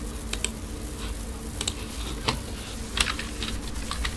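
Computer keyboard and mouse clicks, scattered at first and coming in a quicker run about three to four seconds in, over a steady low hum.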